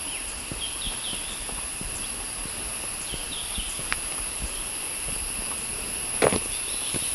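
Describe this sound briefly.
Forest ambience.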